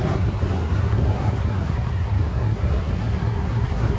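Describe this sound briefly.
Carniolan honey bees buzzing at a hive entrance, individual bees flying past with a buzz that rises and falls in pitch, over a steady low hum.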